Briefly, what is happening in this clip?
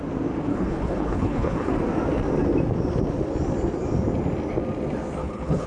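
Santa Teresa electric tram running on its rails: a steady rumble with scattered wheel knocks and clacks.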